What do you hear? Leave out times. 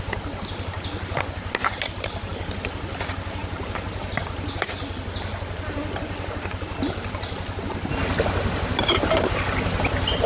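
Large cleaver-style knife peeling and chopping sugarcane on a wooden chopping board: irregular sharp knocks and cuts, over a steady high-pitched whine.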